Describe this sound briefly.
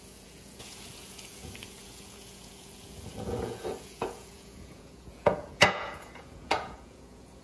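Kitchen dishes and utensils clinking and knocking in short, scattered clatters.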